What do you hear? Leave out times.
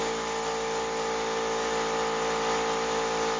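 Gravity-feed paint spray gun spraying.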